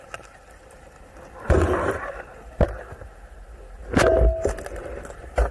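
Underwater sound on a spearfishing dive: a low hiss broken by five sharp knocks and thuds, roughly a second apart. The loudest is a cluster with a short ringing tone, a little past halfway.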